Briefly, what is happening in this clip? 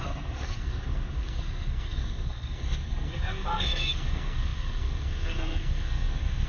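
Steady low rumble of a car's engine and tyres on a wet road, heard from inside the cabin while driving.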